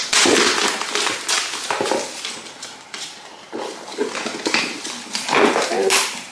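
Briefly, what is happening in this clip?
Irregular rustling, crinkling and small clicks from a new handbag being handled with its wrapping and metal chain strap.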